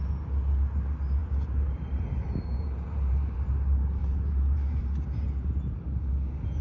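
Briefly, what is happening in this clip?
Steady low noise of road traffic, with a few faint short high tones over it.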